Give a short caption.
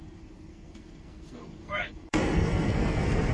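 Truck engine idling steadily, heard inside the cab, with a few clicks.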